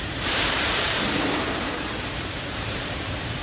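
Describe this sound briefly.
Chicken-processing conveyor machine running.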